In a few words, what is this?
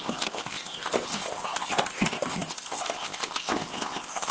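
fish splashing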